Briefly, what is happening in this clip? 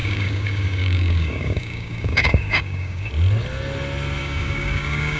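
Snowmobile engine running at a slow pace.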